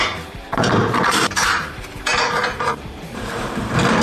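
Metal clattering and scraping in a few short bursts, from hand work on a push lawn mower with tools.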